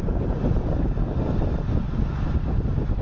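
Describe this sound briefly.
Wind buffeting the microphone as a steady, loud low rumble.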